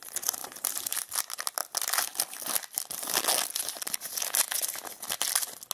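Foil wrapper of a 2006 Bowman baseball card pack being torn open and crinkled by hand, a continuous crackling with many sharp snaps.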